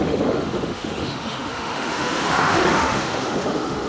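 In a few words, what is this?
tractor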